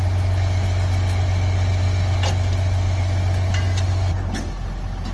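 Diesel engine of a Mack concrete boom pump truck running with a steady low drone, easing down somewhat about four seconds in.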